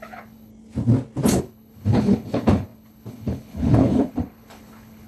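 Dining chairs being moved on a tiled floor: a run of about five loud, dull knocks and scrapes, starting about a second in and ending after about four seconds.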